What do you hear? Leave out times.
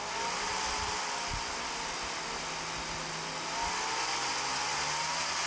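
A powerful 120 mm brushless fan running fast at about 9 volts: a loud rush of air with a motor whine that slides up and down in pitch as the speed knob on its buck converter is turned.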